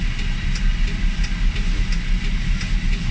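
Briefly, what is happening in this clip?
Vehicle engine idling steadily, a low continuous rumble, with a faint regular ticking over it.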